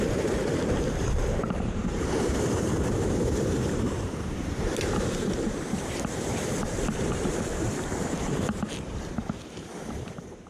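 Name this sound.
ocean waves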